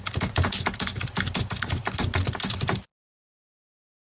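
Computer keyboard typing, a rapid run of key clicks lasting about three seconds that cuts off suddenly into silence.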